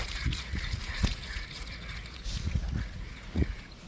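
Small largemouth bass splashing at the water's surface as it is reeled in on a spinning reel, with a few knocks of the rod and reel being handled, one sharp click about a second in.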